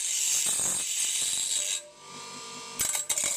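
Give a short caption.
Bench grinder grinding a small steel square held in locking pliers against the wheel, in three loud passes.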